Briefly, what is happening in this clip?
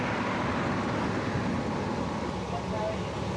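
Steady engine rumble of idling emergency vehicles.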